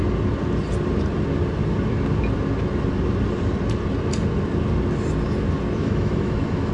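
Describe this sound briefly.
A steady low hum with a few sharp, ringing clinks like hard objects tapped on glass or dishware.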